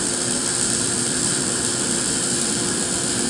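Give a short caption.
Wire-fed welding arc of a Climax BW3000 automatic bore welder laying weld inside a bore.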